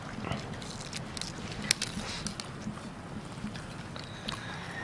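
Men eating pulao from steel plates: scattered small clicks and clinks of plates and food being handled, with one sharp click about two seconds in, over a low steady background noise.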